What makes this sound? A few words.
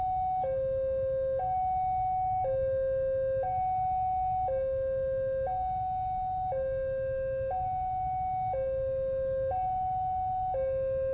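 siren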